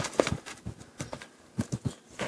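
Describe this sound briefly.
A donkey foal's hooves stepping and scuffing on gravelly dirt while it noses and pushes a ball along the ground: irregular soft knocks and scrapes.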